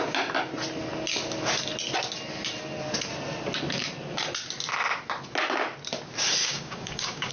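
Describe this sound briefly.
Irregular metallic clinks and clatter of hand tools and engine parts being handled on a bare engine block during bottom-end assembly, with a few short rustles.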